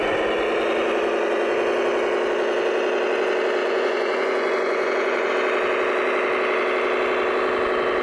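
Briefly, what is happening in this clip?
Electric drive motors and gearboxes of radio-controlled construction models whining and running.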